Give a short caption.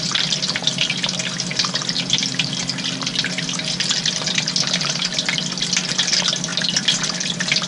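Bird-bath fountain bubbler: water wells up and splashes steadily into a glazed bowl, with small drips and a low steady hum underneath.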